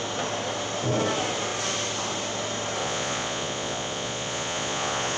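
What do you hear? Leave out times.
PUR door-panel laminating line running: steady mechanical hum and hiss of its motors and rollers.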